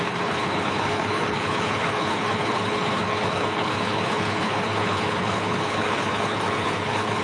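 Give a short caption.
Sand barge's unloading machinery running steadily and loudly as its hold is emptied of sand, a dense rumble and hiss with a few held tones.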